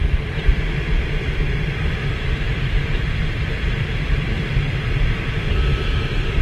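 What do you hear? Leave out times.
Steady rush of airflow inside the cockpit of an ASK 13 glider in flight: a low rumble with a hiss of air over the canopy, and no engine, since the aircraft is unpowered.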